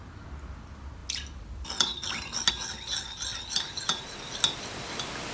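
Metal measuring spoon stirring a soy-and-vinegar marinade in a ceramic bowl, clinking against the bowl's side in a quick run of ringing taps starting about one and a half seconds in.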